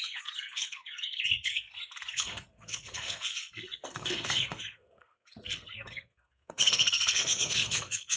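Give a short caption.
A flock of budgerigars chattering and chirping, a busy warble of many overlapping calls in stretches broken by a few brief lulls.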